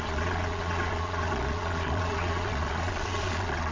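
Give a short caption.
Heavy diesel engine idling steadily.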